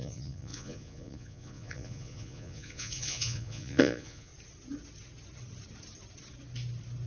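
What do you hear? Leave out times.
Scattered handling noises: short clicks, knocks and brief hissy rustles as the TV is plugged in and handled, with a low hum that comes and goes.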